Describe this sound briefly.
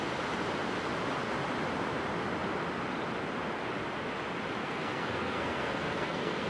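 Ocean surf breaking and washing up a sandy beach: a steady rush that swells and eases gently.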